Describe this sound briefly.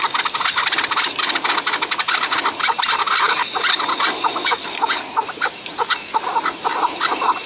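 Chukar partridges clucking and calling in quick series of short notes, over a dense patter of small clicks and rustling.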